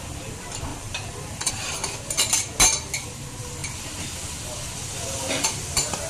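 Scallops and beef sizzling on a hot flat griddle. A metal spatula scrapes and clacks against the plate in a cluster of strokes between about one and a half and three seconds in, the loudest clack about two and a half seconds in, and twice more near the end.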